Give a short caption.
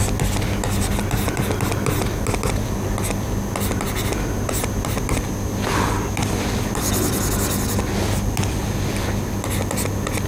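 Stylus writing on a tablet.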